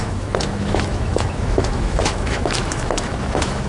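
Footsteps of a person walking briskly on a concrete sidewalk, a crisp, even tread of about two steps a second.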